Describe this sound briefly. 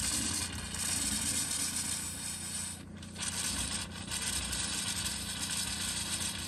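Camper van pressure water pump humming steadily while water and air spit and hiss from the open hot tap, purging air from the newly plumbed calorifier hot-water system.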